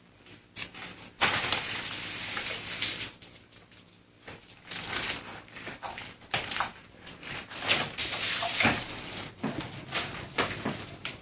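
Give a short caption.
Plastic wrapping and bubble wrap rustling and crinkling in irregular stretches, with scattered clicks and knocks from handling the folding e-bike's frame.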